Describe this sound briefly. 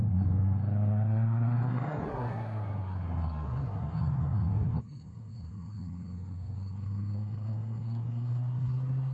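Subaru WRX STI's turbocharged flat-four running through a loud aftermarket exhaust in two drive-by passes.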